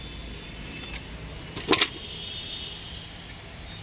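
An SUV's boot floor cover being lowered shut over the jack and tool compartment, giving a sharp double knock about two seconds in. A steady low background rumble runs underneath.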